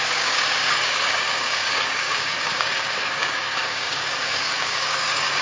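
Zetor 9641 tractor pulling a disc harrow across a field, its engine running steadily under an even hiss.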